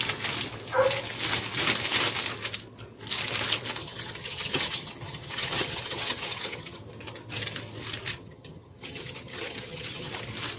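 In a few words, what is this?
plastic packets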